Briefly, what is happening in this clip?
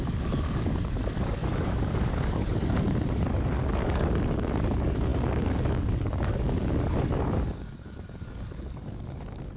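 Heavy wind buffeting on the microphone over motorcycle engine and tyre noise while riding at road speed.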